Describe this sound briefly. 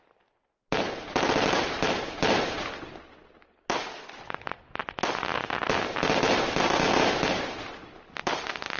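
Fireworks going off: dense rapid crackling and popping in repeated bouts, each starting suddenly and dying away.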